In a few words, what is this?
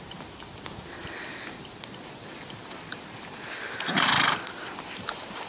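horse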